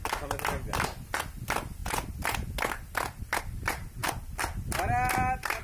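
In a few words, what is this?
hand clapping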